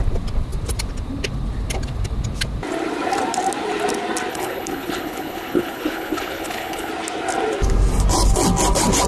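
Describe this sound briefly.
A power drill with a gold-coloured bit bores into a small metal ring held in a bench vise.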